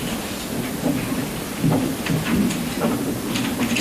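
Room noise in a crowded courtroom: a steady low rumble with scattered small knocks and rustles from the people present.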